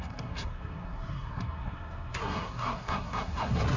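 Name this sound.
engine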